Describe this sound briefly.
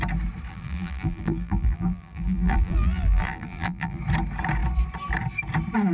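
Rushing air buffets the microphone of a camera mounted on a swinging slingshot-ride capsule, giving a constant heavy rumble. Over it the riders shout and exclaim in bursts.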